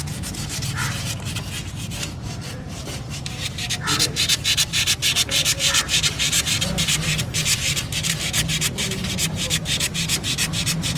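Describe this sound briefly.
Hand-scrubbing of a car's rusty rear wheel hub: rapid back-and-forth scraping strokes on the metal hub face between the wheel studs, with a few short pauses, cleaning off rust before the brake drum goes back on.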